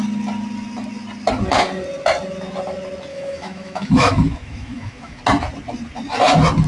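Prusa MK4 3D printer's stepper motors humming at a few steady pitches as the print head moves, each move holding one tone, with scattered clicks and short knocks between the moves.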